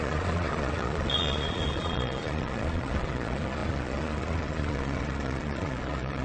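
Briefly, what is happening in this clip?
Sonalika Tiger 90 hp tractor's diesel engine running steadily as the tractor is driven.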